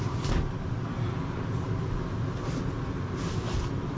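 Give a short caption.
Trifold sofa being pulled out and unfolded into a bed: a series of short knocks and rustles from the frame and cushions being handled, over a steady low hum.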